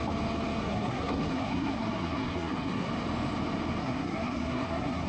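Heavy diesel engine idling steadily, a continuous low rumble.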